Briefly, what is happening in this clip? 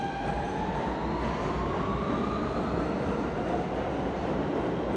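R160 subway train pulling out of the station.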